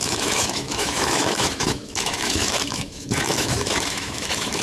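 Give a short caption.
White tissue paper crinkling and rustling as it is unwrapped by hand from a small item.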